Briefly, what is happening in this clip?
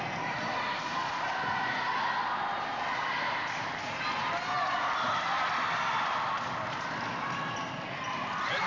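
Indoor basketball game: a basketball bouncing on the hardwood court amid a continuous murmur of spectators' indistinct chatter in the gym.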